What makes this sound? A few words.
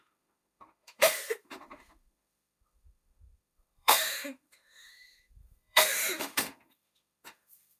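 cough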